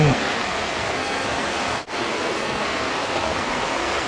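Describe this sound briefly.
Steady rush of flowing river water, an even roar broken by four momentary drops.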